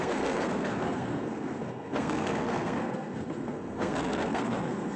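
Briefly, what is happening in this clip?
Freight cars of a long mixed train rolling past close by: steel wheels clatter and bang loudly over the track.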